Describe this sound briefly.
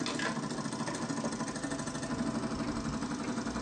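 Small model steam engine running fast, with a rapid, even beat from its cylinder and working parts.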